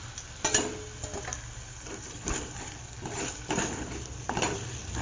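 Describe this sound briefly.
Steel spoon stirring and scraping spiced sliced okra and chopped tomatoes around a metal kadai, irregular scrapes and clinks over a faint sizzle of frying.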